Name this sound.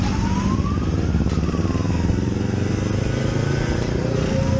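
siren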